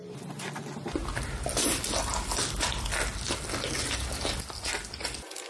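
A person biting and chewing a sauce-covered slice of pepperoni pizza: a run of soft, irregular clicks and smacks over a low steady hum, loudest about one and a half seconds in.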